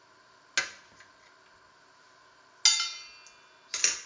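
Stainless-steel colander knocked by a hand tool while plums are prepared: three sharp clanks, about a second in, near three seconds and a double one at four seconds. The middle one rings on metallically.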